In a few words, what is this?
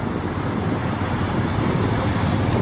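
car engine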